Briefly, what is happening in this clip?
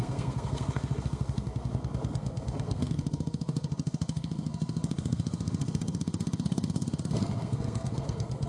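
Royal Enfield 350's single-cylinder engine running on the move, a fast, even beat of exhaust pulses. The tone shifts a few times where separate riding shots are joined.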